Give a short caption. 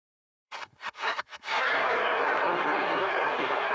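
CB radio receiver on channel 28 picking up long-distance skip: garbled, unintelligible voices buried in heavy static.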